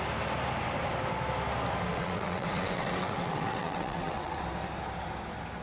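Loud, steady noise of a passing vehicle with a low engine hum, at its loudest through the middle and easing off near the end.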